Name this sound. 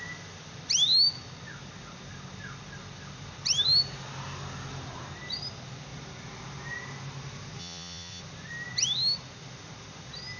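canary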